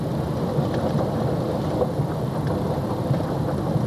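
Steady engine and tyre rumble heard from inside the cab of a truck driving on a gravel road.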